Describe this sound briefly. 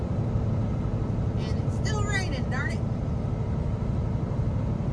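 Steady drone inside a Kenworth T680 semi-truck cab at highway speed, engine and tyres on a wet road.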